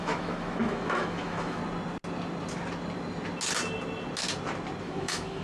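Gloved hands handling gear: several short rustles and clicks, a few near the start and a tight cluster past the middle, over a steady low background hum.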